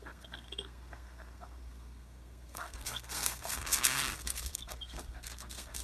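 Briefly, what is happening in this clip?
A dog's paws crunching and scuffling on loose gravel in three spells as it moves about.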